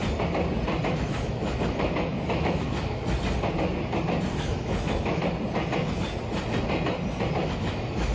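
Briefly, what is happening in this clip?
A freight train of container wagons hauled by an electric locomotive rolls past close by, its wheels clicking steadily over the rail joints.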